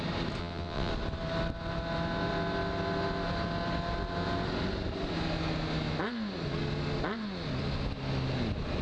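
Honda CBR sport-bike engine running steadily at cruising speed from the rider's seat, with wind rush. About two-thirds in, the revs rise sharply and drop twice in quick succession, then settle lower as the throttle eases off near the end.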